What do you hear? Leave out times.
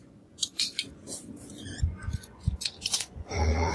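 Plastic scale-model parts handled on a wooden tabletop.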